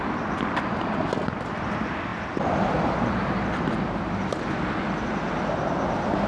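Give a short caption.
Tennis ball struck by a racket in a rally.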